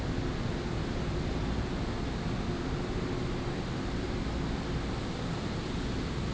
Taoyuan Station, Taoyuan City 桃園區 - At the train station platform
At the train station platform, The train arrives, Into the train compartment, next to the air conditioning noise
12 October, ~18:00